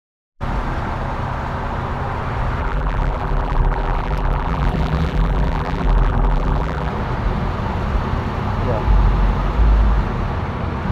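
Road traffic noise: a steady hum and low rumble of passing cars that starts about half a second in, after a moment of silence.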